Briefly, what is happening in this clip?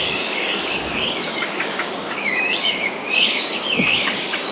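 Meadow ambience: a busy, continuous chorus of high chirps over a steady hiss of wind through the tall grass.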